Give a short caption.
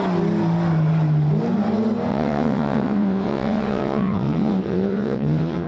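Off-road competition truck's engine revving hard.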